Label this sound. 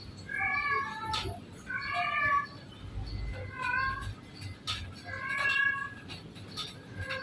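cat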